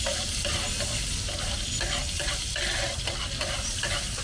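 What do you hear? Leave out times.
Hot oil sizzling on a large flat steel tawa as liver pieces fry.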